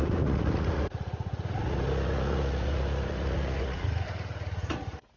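Wind rushing on the microphone while riding, then a small scooter engine running at a steady pitch for a couple of seconds, cutting off abruptly near the end.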